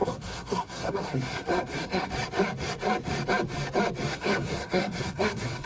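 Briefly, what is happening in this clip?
Hand saw cutting through a wooden plank in quick, even back-and-forth strokes.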